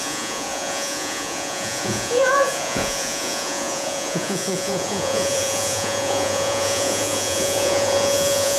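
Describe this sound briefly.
Neabot P1 Pro pet-grooming vacuum running steadily, its motor giving a steady whine under a rush of suction through the hose and brush head.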